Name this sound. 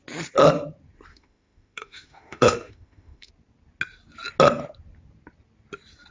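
man's voice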